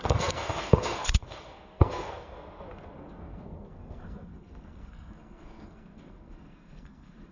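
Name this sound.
gunshot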